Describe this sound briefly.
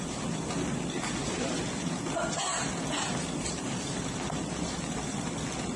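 Breath blown in short puffs onto smouldering paper to bring it to flame. A few faint puffs come first.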